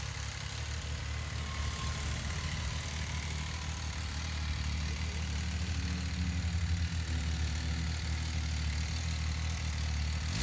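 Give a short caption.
Benelli TNT motorcycle engine idling steadily.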